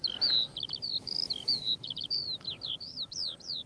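Eurasian skylark singing: a faint, continuous stream of short chirps, quick trills and slurred whistles that rise and fall.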